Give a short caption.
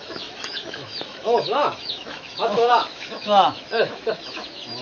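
Domestic chickens.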